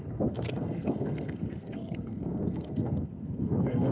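Wind buffeting the phone's microphone in uneven gusts, a loud, rough low rumble that swells and dips.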